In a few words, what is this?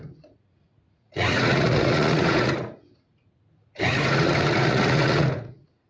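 sewing machine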